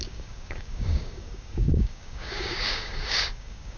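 A person breathing out audibly close to the microphone, about two and a half seconds in and lasting about a second, over a low steady electrical hum. A few faint computer-mouse clicks come early on.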